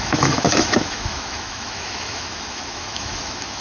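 A few short rustles and crunches in the first second as gloved hands dig through wood-chip mulch and soil, then only a faint outdoor background.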